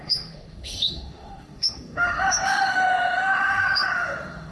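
White-rumped shama calling: three sharp, high whistled notes about a second apart, then, about two seconds in, a long, lower, steady call lasting over two seconds.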